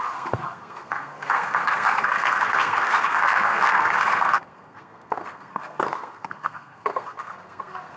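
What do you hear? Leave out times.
Tennis ball struck by rackets in a short rally.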